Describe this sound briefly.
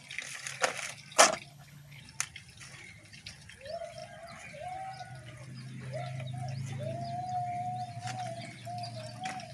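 Scattered knocks and scrapes of a hoe digging into soil and working around plastic pots.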